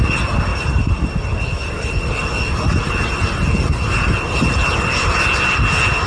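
Engine of a small single-engine propeller airplane running steadily at a distance, giving a steady high tone, with a gusty low rumble over it.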